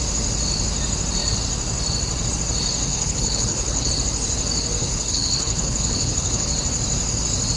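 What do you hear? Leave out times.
Insects chirping in the grass.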